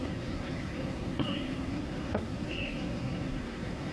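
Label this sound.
fishing rod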